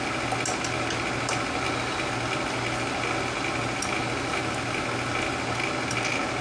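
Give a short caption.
A few light clicks of small parts being handled and fitted by hand into a reel-to-reel tape deck's transport mechanism.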